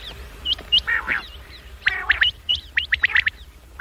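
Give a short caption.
Recorded common quail calls of the kind played as a lure to draw in quail.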